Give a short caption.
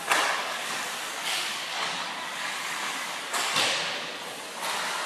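Ice hockey play: sharp cracks and thuds of pucks and sticks off the boards and goalie pads, with skates scraping the ice, echoing in an indoor rink.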